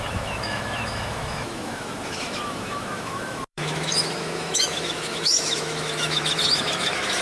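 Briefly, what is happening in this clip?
Outdoor ambience of small birds chirping and calling.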